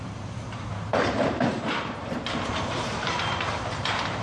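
Wrecking ball striking a brick wall about a second in, followed by several seconds of crashing and clattering as brick and debris come down. A steady low engine hum from the crane runs underneath.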